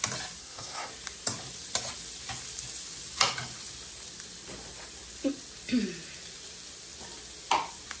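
Chicken gizzards and green chilies sizzling in a nonstick wok, a steady frying hiss. A metal spatula scrapes and clinks against the pan for the first three seconds or so of stirring, then only a few scattered sharp knocks sound over the sizzle.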